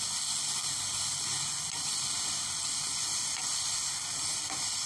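Chopped onions with curry leaves and green chillies frying in oil in a non-stick pan: a steady sizzle as they are stirred with a spatula, with a few light clicks of the spatula against the pan.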